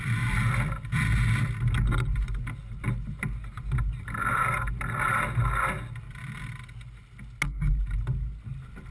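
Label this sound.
sailboat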